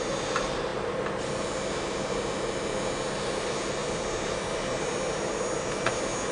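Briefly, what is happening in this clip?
Direct-drive rotary tattoo machine with a cartridge needle running steadily: an even motor whir and hum.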